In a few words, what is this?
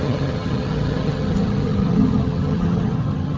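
engine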